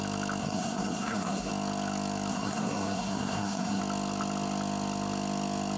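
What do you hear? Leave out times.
De'Longhi Magnifica S Smart bean-to-cup machine's pump humming steadily while it pushes hot water through the coffee, with a faint trickle of coffee running into the mug.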